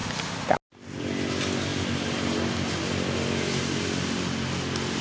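An engine running steadily with an even, low hum. It starts about a second in, after a brief drop-out.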